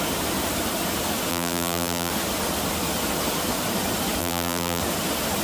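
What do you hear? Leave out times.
Rain-swollen mountain stream rushing and cascading over rocks: a steady rush of white water.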